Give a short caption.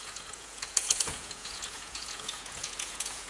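Handheld whiteboard duster rubbing writing off a whiteboard in quick, uneven scraping strokes.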